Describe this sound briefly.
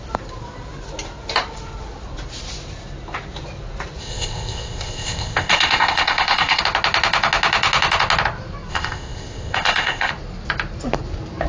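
Steel trowel clinking and scraping against ceramic tile and wet cement mortar as a wall tile is buttered and set, in scattered sharp knocks.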